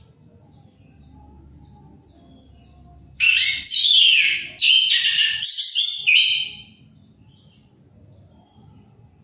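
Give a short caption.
Orange-headed thrush (anis merah) singing in loud bouts of rapid, varied phrases full of quick falling sweeps.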